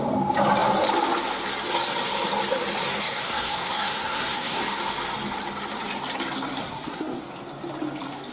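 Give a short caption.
A steady low hum.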